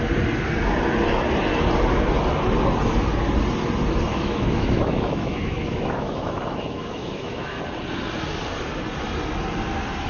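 Steady rumble of passing road traffic, easing off about five and a half seconds in.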